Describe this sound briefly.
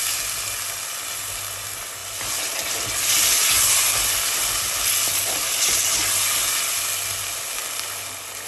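Onions, tomato and spices sizzling as they fry in oil and ghee in a clay pot, stirred with a wooden spoon.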